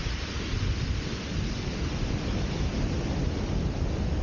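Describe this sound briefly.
Steady rushing noise of wind and sea surf on a shingle beach.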